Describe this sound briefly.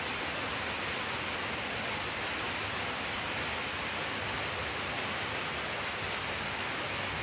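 Steady, even hiss with no distinct events; no crunching of the kibble stands out above it.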